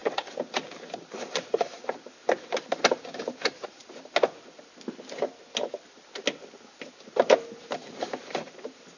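Irregular clicks and light knocks of a screwdriver and hard plastic trim while the steering column cover's screws are taken out.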